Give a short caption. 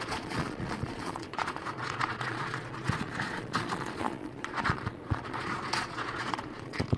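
White cockatoo crunching and picking through food in its dish with its beak: a dense, irregular run of crackling, crunching clicks.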